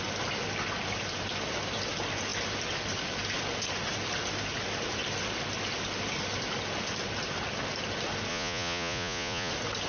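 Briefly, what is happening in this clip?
Steady rain falling on leaves and wet stone steps, with many close drops ticking.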